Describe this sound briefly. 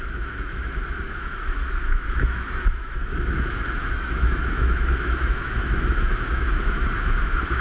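Wind rushing and buffeting over an action camera's microphone, with the hiss of sliding over packed snow, during a fast run down a ski slope.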